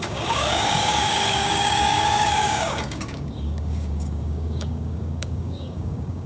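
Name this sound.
RC truck motor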